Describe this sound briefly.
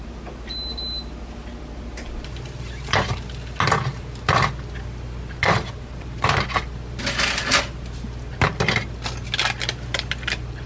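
Plastic food packaging crinkling and rustling as bags of frozen chicken are opened and emptied into an air fryer basket.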